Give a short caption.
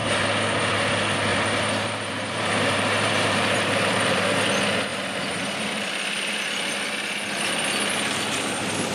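Caterpillar Challenger 95E track tractor working a 45-foot Case IH 330 Tru-Tandem Turbo vertical tillage tool: a steady low engine drone under the rushing, rattling noise of the tillage gangs, growing louder as the rig comes close.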